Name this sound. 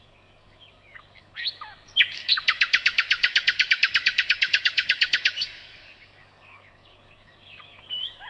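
thrush nightingale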